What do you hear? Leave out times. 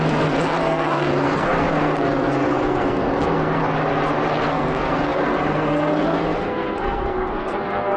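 Time attack race cars' engines revving hard as several cars pass on the track one after another. The engine pitch climbs through the gears and drops away as each car passes or brakes, with several cars often heard at once.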